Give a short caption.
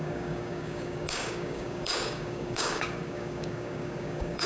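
Hammer blows on hot iron on an anvil, straightening a forged oak-leaf piece.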